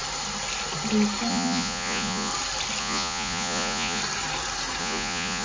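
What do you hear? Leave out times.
Tap water running steadily into a sink basin and splashing over a silicone facial cleansing brush as it is rinsed by hand.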